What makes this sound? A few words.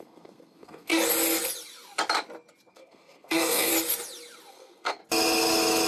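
power saw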